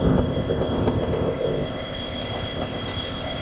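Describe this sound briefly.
Flixtrain passenger coaches rolling slowly past, wheels squealing on the rails in a steady high tone over the rumble of the running gear.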